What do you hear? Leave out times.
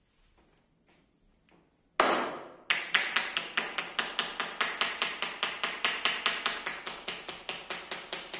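Rapid hand tapping on a man's head during a head massage.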